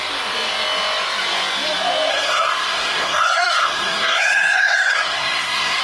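Electric sheep shears running with a steady buzz as the fleece is clipped. About three seconds in, an animal bleats twice, high-pitched, a short call and then a longer one, louder than the shears.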